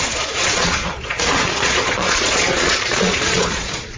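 Clear plastic bag crinkling and rustling as it is opened by hand and the item inside is pulled out, dying away near the end.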